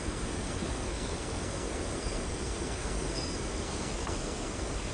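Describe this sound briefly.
Ambient nature soundscape.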